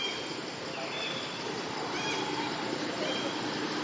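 Forest ambience: a steady high-pitched insect drone, with a bird repeating a short arched call about once a second.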